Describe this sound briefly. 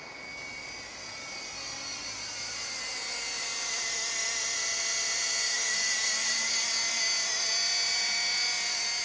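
Radio-controlled model helicopter in flight.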